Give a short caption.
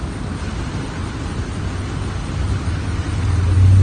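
Vehicles of a slow motor procession driving past through an intersection, a steady low engine hum.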